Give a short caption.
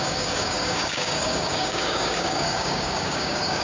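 Insects shrilling.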